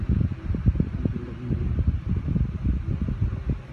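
Irregular low thumps and rumble on the phone's microphone, over a steady hiss.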